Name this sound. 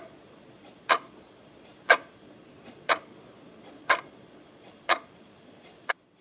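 clock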